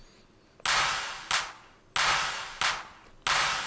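The reverb return of a drum-machine handclap sent pre-fader to a plate reverb, with the dry clap muted so mostly the reverb is heard. There are five hits roughly two-thirds of a second apart, alternating stronger and weaker, each trailing off in a wash of reverb.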